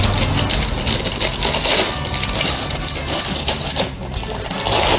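Plastic wrapper crinkling and tearing as a new gold DID roller chain is unwrapped, with the chain's metal links clicking and rattling against each other. The crackling comes in irregular bursts, loudest about one and a half seconds in and again about four and a half seconds in.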